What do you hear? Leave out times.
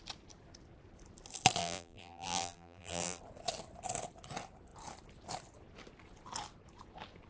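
Chewing a freeze-dried Jolly Rancher hard candy.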